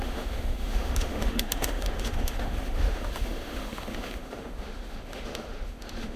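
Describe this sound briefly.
Mountain bike riding over a dirt singletrack trail: steady tyre rumble and wind noise with scattered rattles and clicks from the bike.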